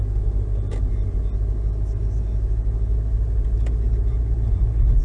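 Steady low rumble of a car's engine and tyres, heard from inside the cabin while driving slowly, with a couple of faint clicks and a brief louder bump near the end.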